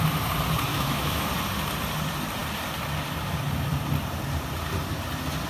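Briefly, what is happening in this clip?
OO gauge model trains running on the layout.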